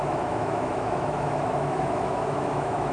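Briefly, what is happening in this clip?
Steady mechanical drone with a low hum beneath it, even and unchanging, with a few faint ticks.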